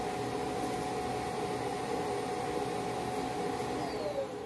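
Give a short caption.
Proscenic M7 Pro self-emptying station's suction motor pulling debris out of the docked robot's dustbin, with a loud rush of air.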